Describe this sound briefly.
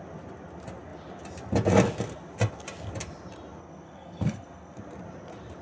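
Pliers and small metal parts of a limit switch clicking and rattling as the switch is fitted back together by hand.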